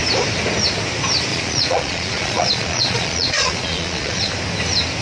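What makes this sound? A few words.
chicken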